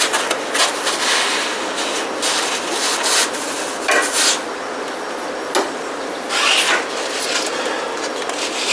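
Hands bending a mini split's copper refrigerant lines, with rubbing and scraping of the tubing and its foam insulation and a few sharp clicks, the loudest about four seconds in.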